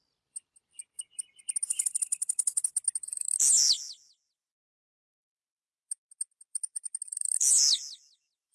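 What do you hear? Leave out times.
Blue-black grassquit (tiziu) singing: four short phrases, each a quick run of high ticks ending in a sharp, falling, buzzy note.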